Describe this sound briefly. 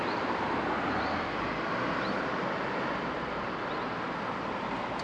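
Road traffic passing a junction.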